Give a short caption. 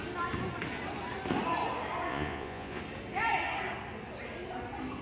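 Youth basketball game in a gym: a basketball being dribbled and bounced on the court amid spectators' voices and shouts that echo in the hall.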